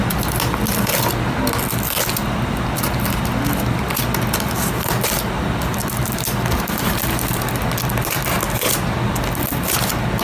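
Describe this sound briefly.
Plastic wrap and brown paper packaging crinkling and rustling in irregular bursts as hands handle and unwrap a parcel, with frequent sharp crackles.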